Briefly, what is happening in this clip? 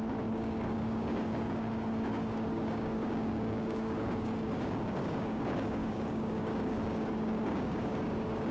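Running noise of a 103 series electric train heard from inside the car, moving at a steady speed between stations: even rumble of wheels on rail with a steady low hum and a fainter higher tone that hold the same pitch throughout.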